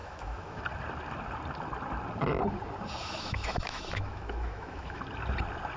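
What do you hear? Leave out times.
Muffled underwater sound heard through a camera's waterproof housing.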